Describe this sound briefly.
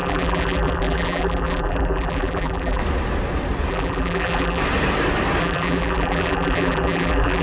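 Heavy rain falling steadily on glass, heard from behind it.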